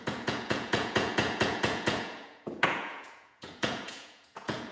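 A hammer tapping lightly on a small plastic switch box held in a bench vise. A quick run of taps, about six a second, comes for the first two and a half seconds, then a few louder, spaced blows, knocking the box's top off to get at the silver contacts inside.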